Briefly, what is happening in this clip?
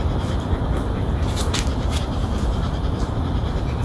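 A brush scratching in repeated strokes through a Shetland Sheepdog's thick, shedding coat, with a few short ticks, over a low steady rumble.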